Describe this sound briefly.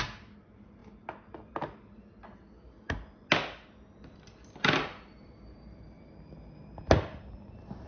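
Irregular knocks and thumps, a dozen or more spaced unevenly, some sharp and a few trailing off in a short rustle.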